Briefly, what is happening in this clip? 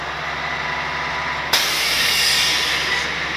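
Grapple truck's diesel engine running steadily with a constant whine.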